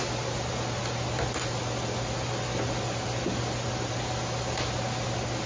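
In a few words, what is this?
handling parts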